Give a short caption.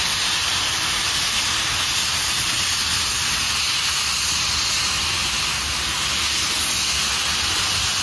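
Steady hiss of escaping steam from Jeddo Coal Company #85, a 1928 Vulcan 0-4-0 steam locomotive, as it moves slowly.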